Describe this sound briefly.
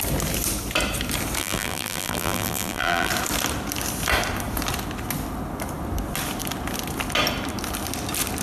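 Clear plastic packaging film around a flat-packed stool being handled and pulled open, crinkling and rustling irregularly.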